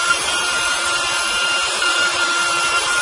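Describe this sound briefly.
Kress high-speed router motor on a robot arm, spinning a small cutter as it mills into a block.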